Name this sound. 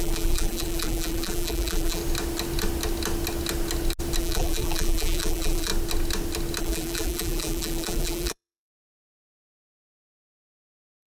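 ticking sound effect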